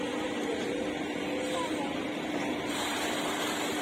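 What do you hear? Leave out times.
SANY long-reach excavator's diesel engine running with a steady hum.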